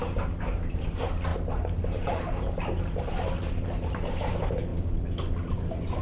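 Kittens eating wet cat food from shallow dishes: a run of irregular wet smacking, chewing and licking clicks, with a low bump right at the start.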